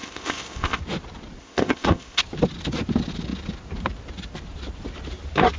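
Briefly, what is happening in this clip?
Irregular sharp clicks and knocks of one-handed bar clamps being set on a glued-up wooden frame and tightened, their bars and jaws knocking against the wood and the bench.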